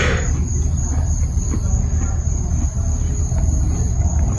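Crickets trilling steadily in one constant high-pitched tone, over a low steady hum.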